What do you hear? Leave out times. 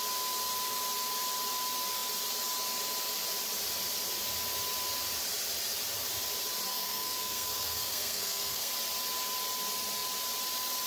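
Handheld electric paint sprayer running, a steady high whine over a rushing air hiss.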